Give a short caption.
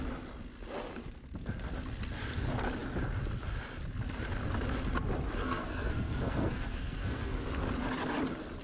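Wind buffeting the microphone of a camera on a mountain bike riding down rough dirt single track, with scattered knocks and rattles from the bike over the trail.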